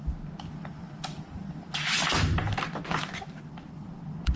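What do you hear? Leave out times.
Paper rustling and soft knocks as a picture book's page is turned and the book is shifted on a countertop.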